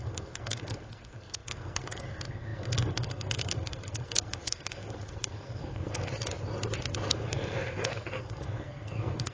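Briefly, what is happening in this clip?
Wood fire burning in a fireplace: logs crackling and popping over a steady low rumble of the flames.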